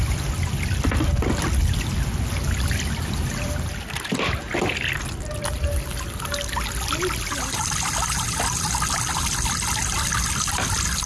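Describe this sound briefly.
Water from a small garden fountain splashing and trickling steadily into its round basin.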